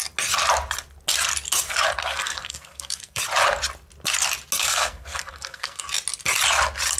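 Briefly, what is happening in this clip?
Pestle and spoon stirring and tossing wet som tam in a mortar.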